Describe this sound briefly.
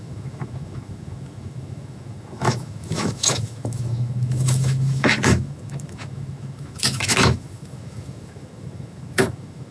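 Irregular clicks, taps and knocks of a plastic screen-printing frame and double-sided tape being handled on a work surface.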